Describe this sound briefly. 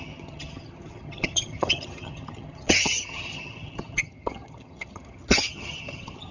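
A tennis rally.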